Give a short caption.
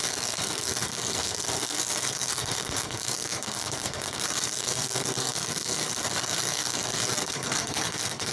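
Wire-feed welder's arc crackling steadily as a bead is run along a steel joint.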